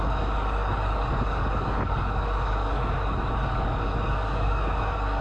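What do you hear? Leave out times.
Heavy engine running steadily: a constant low drone with a rushing hiss over it.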